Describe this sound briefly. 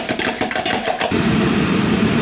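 Eggs being beaten with a fork in a plastic jug, a rapid regular clatter of strokes.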